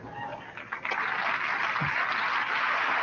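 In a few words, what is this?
applause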